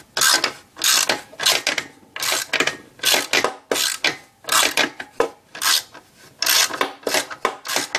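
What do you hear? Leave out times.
Hand socket ratchet clicking in quick back-and-forth strokes, backing out the last two bolts that hold a Honda 160cc lawn mower engine's block.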